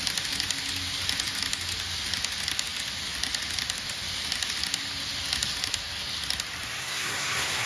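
N-scale model Saikyo Line train running on track: a fine, irregular crackle and clicking of the small wheels on the rails over a faint low motor hum. About six and a half seconds in, the crackle gives way to a steadier hiss with a low hum.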